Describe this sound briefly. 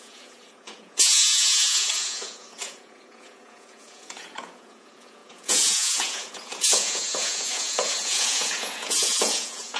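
Air hissing from the pneumatic cylinders of a flap wheel wrapping machine as it cycles.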